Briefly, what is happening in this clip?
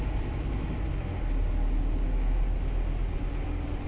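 City bus under way, heard on board: engine running with a steady low drone over road noise.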